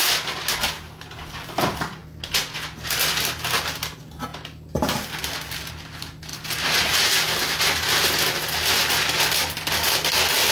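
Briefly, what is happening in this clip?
A sheet of baking paper being crumpled and crinkled in the hands.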